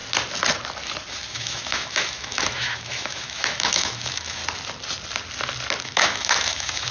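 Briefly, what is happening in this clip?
Black plastic bubble-wrap packaging crinkling and tearing as it is peeled and pulled open by hand, in irregular sharp crackles.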